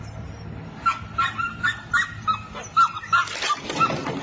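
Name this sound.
puppy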